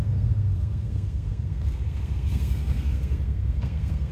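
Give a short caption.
Endeavour diesel railcar's underfloor engine idling.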